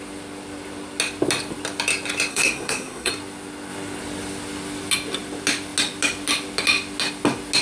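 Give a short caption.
Metal spoon clinking and scraping against a ceramic dish, stirring harissa with olive oil and water into a paste.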